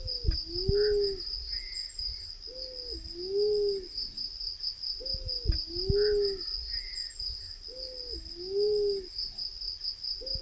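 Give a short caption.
Black-naped fruit dove calling.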